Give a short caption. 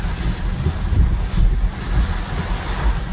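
Heavy hurricane rain and wind on a car, heard from inside it, with a deep, steady rumble of wind buffeting the microphone.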